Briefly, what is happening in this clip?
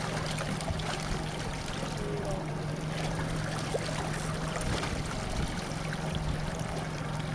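A boat's engine running with a steady low hum, with wind noise on the microphone and the sound of the sea.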